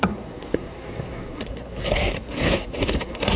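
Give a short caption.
Serrated bread knife sawing back and forth through a loaf of pumpkin bread on a wooden cutting board.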